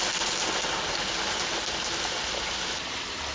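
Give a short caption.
Green chillies deep-frying in a large kadhai of hot oil, the oil sizzling steadily like rain.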